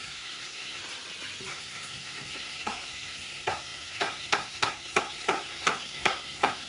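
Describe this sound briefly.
Conger eel steaks sizzling steadily as they fry in a pan.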